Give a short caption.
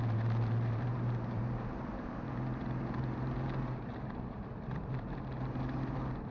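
Race truck's diesel engine heard from inside the cab under hard acceleration. The pitch climbs through each gear and drops at every shift.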